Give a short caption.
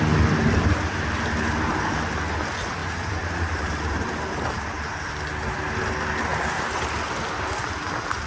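Riding an electric dirt bike off-road: a steady rush of wind and tyre noise.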